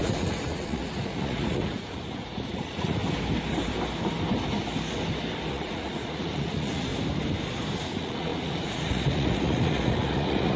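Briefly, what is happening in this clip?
Container freight train rolling past close by on a curve.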